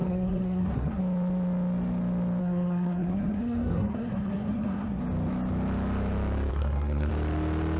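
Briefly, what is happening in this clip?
GT2-spec 2007 Corvette C6 Z06's 7.0-litre LS7 V8 at full track pace, heard from inside the cabin. The engine note climbs and falls back again and again as the car accelerates down the straights and slows for the corners.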